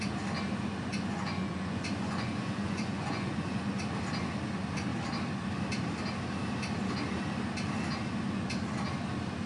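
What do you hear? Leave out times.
Steady rumble of a Metra commuter train riding along, with regular clicks from the wheels.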